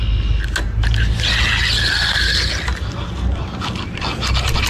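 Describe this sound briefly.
Handling sounds of a spinning fishing reel and rod: scattered sharp clicks and small scrapes from the reel's bail and handle.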